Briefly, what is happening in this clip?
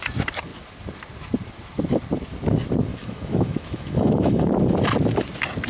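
Unshod hooves of a horse under saddle striking a dirt arena at a trot.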